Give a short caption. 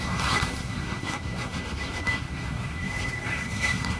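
Metal-detecting pinpointer probing a soil plug: faint scraping of dirt.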